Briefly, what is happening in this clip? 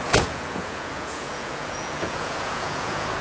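Car doors shutting with two sharp thuds.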